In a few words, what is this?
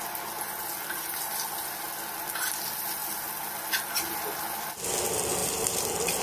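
frying food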